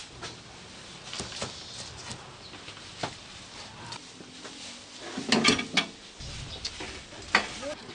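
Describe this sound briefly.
Metal clanks and knocks as sheet-metal charcoal grill boxes and their wire grates are handled and set down on a table. The knocks are scattered.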